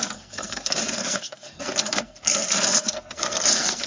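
A white mailing envelope being torn open and crinkled by hand, in irregular rustling and ripping bursts. Under it runs a steady hum.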